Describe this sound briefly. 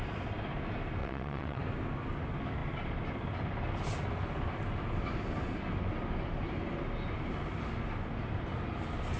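Steady low rumble inside a moving cable car gondola, with a few faint clicks and creaks.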